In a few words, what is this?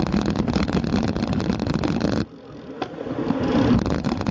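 bicycle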